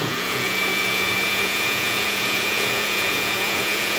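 Countertop blender with a glass jar running steadily, blending a liquid mix of cooked quinoa, milk and eggs; a steady high whine joins the motor noise about half a second in.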